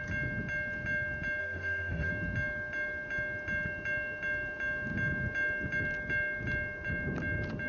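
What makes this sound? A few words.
crossing bell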